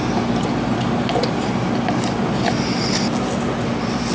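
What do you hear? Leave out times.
A few faint clicks and taps from handling a metal tin of Danish oil and its plastic screw cap as the oil is poured into a plastic cup, over a steady low background hum.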